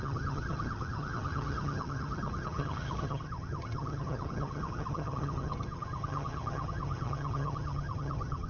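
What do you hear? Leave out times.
Police motorcycle siren wailing in a fast, repeating yelp over heavy low wind and engine rumble from riding at speed.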